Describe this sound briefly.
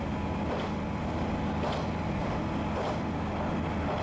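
Kanto Railway diesel railcar heard from inside the driver's cab, running along the line.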